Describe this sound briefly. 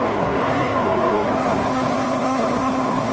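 Mori Seiki MH-50 horizontal machining center running.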